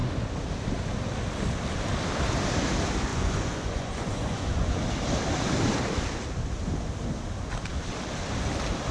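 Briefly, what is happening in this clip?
Surf breaking on a sandy shore.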